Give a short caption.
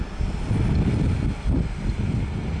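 Heavy diesel engines of a John Deere tractor and a silage dump truck running at a pile of chopped wheat silage, while the truck's raised box tips out its load.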